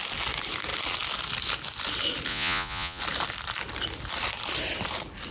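Clear cellophane shrink-wrap being picked at and torn off a plastic Blu-ray case by hand: irregular crinkling and crackling, with a sharper crackle about four seconds in.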